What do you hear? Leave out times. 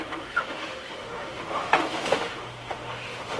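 Irregular light clicks and rattles of a kaleidoscope being handled and turned, over a steady low hum.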